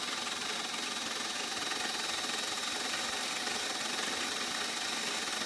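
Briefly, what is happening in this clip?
CNC milling machine's end mill cutting a clear plastic block in a clean-up pass after the rough cut.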